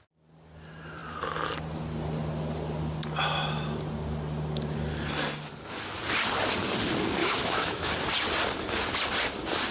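A steady low hum for the first half, then hammock fabric rustling in quick, repeated swishes as it is stuffed into its stuff sack.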